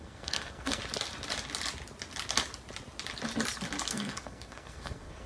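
Plastic snack bag crinkling in short, irregular crackles as it is handled and held up to the nose.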